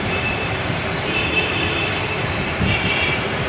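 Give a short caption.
Road traffic noise with vehicle horns tooting again and again in short notes.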